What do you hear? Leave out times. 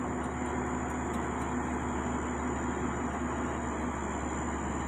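Diesel engine of a Sany motor grader running steadily as it works, spreading gravel, with a steady high-pitched whine above it.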